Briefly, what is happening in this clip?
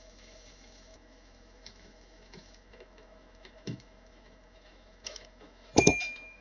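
Bench work on a circuit board over a faint steady hum.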